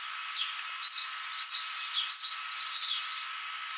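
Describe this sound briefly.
A small songbird chirping over and over.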